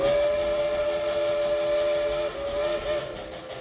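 Whistle of a 1938 Baldwin steam locomotive blowing one long chord. About two seconds in, the lower notes drop away and a single note carries on.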